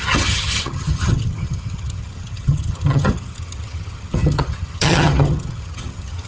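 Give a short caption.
Metal turning peel scraping over the stone floor of an Ooni Koda 16 gas pizza oven as the pizza is turned, in several short scrapes.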